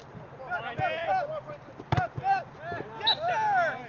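Soccer players shouting and calling to each other on the field, several voices overlapping, with one sharp thud about two seconds in.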